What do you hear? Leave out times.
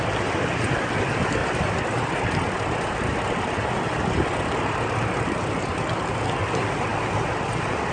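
Steady wind rushing over a phone's microphone while riding a bicycle downhill, with no breaks.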